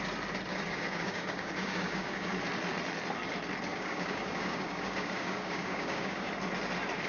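Electric automatic wall rendering machine running steadily, a continuous mechanical hum with a high whine as its carriage works up the wall.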